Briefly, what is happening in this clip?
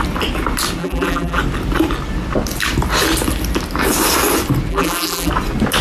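Close-miked mouth sounds of a person eating braised pork.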